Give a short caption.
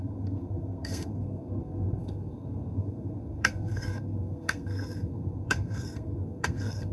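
Small kitchen knife cutting through set gulaman jelly and tapping down on the cutting board.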